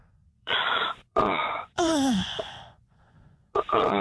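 A person gasping and moaning in mock sexual pleasure: three breathy moans in a row, the last one longer and falling in pitch, partly heard through a narrow telephone line. Speech starts just before the end.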